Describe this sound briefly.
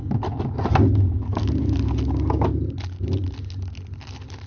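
Hands opening a trading-card box and crinkling the plastic-and-foil wrapper of the card pack inside.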